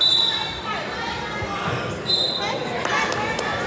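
Two short, high blasts of a referee's whistle, the second about two seconds after the first, over gym chatter. Near the end, a quick run of sharp slaps, about four a second.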